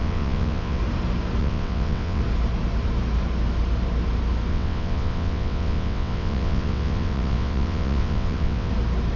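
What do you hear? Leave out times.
Fujikyuko Line electric train running, a steady rumble of wheels and motors heard from inside the car.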